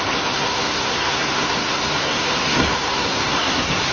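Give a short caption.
Thick mashed-vegetable bhaji frying with a steady sizzle in a nonstick karahi as the last of its water cooks off, stirred with a plastic slotted spatula. A few soft knocks of the spatula against the pan.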